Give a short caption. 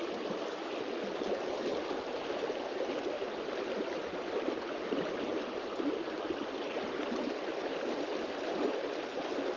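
Fast, shallow river water running over a stony riffle: a steady, even rushing close by.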